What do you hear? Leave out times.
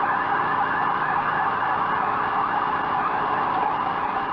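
A dense, steady outdoor night chorus of many small overlapping chirping calls.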